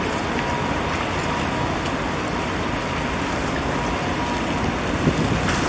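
Steady wind and harbour water lapping against concrete breakwater blocks, with a faint steady hum and one brief knock a little after five seconds in.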